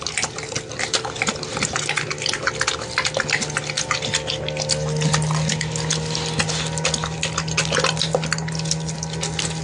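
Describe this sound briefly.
A dog eating soft wet food of chicken, pasta and beans from a plastic tub: wet chewing and slurping, with quick, irregular clicks of teeth and tongue against the plastic.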